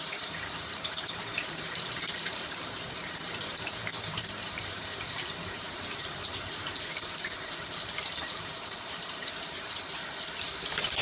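Thin stream of water running from a sink faucet and splashing into the basin, with many small drip-like ticks. A brief louder rustling burst comes near the end.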